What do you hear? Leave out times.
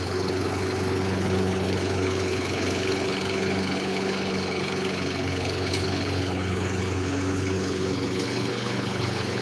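Walk-behind gas lawn mower engine running steadily as the mower is pushed across grass, with a few brief sharp clicks now and then.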